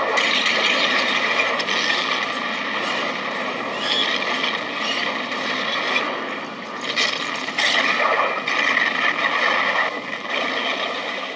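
Battle din from a film soundtrack: dense, continuous crackling of musket and cannon fire, with a louder flurry of shots about seven and a half seconds in.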